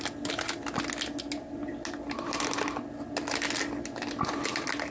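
Small clear plastic bag of DIP integrated circuits crinkling as it is turned over in the hands, a run of faint crackles and small clicks.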